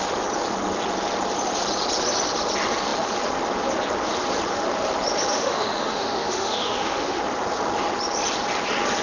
Girardot, Cundinamarca, Colombia - Amanece Girargot 5:45 am
Recorder placed in front of my window.